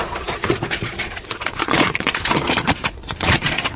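Thin plastic MRE flameless-heater bag and food pouches crinkling and rustling as the heated pouches are pulled out, with a dense run of irregular crackles.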